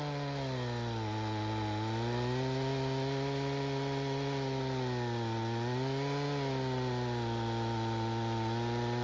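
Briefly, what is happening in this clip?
Stihl MS362 chainsaw running at full throttle while ripping a log lengthwise on a chainsaw-mill jig, the chain cutting steadily through the wood.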